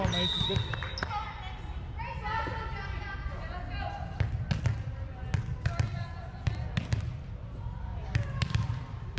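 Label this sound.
ball bouncing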